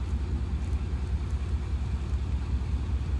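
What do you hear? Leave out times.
Diesel locomotive engine idling: a steady low rumble with a fine regular pulse.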